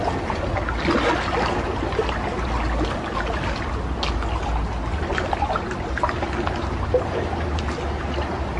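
Water trickling and lapping, with many small irregular drips and splashes over a low steady rumble.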